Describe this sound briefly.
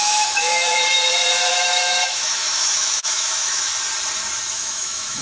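Steady steam hiss from a vertical-boilered Sentinel steam locomotive.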